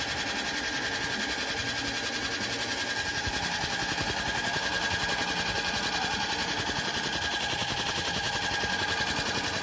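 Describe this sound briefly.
Electric soybean dehulling machine running steadily: a motor hum under a dense, rapid rattle as dried soybeans are cracked and their skins stripped.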